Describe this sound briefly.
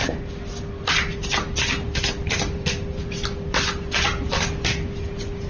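Tarot deck being shuffled by hand.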